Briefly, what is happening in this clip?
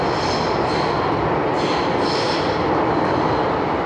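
MTR M-Train subway car running at speed through a tunnel, heard from inside the passenger car: a loud, steady rumble of wheels and rails with a faint low hum.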